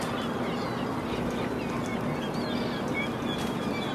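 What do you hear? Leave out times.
Many small birds chirping over a steady background din with a low hum.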